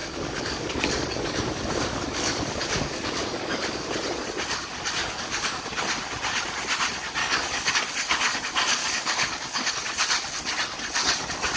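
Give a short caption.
Steam train running, with a quick, even rhythm of beats that keeps going steadily.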